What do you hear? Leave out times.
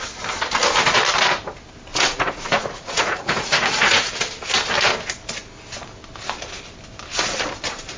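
Paper instruction booklet being handled and its pages turned: irregular crisp rustles and crackles.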